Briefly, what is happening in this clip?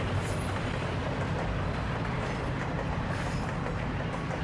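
Flatcars of a long freight train rolling past at speed: a steady rumble of steel wheels on rail.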